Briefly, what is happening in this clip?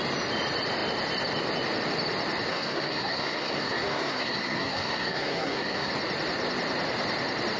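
Crickets chirping in a steady, continuous high trill over a faint background hiss.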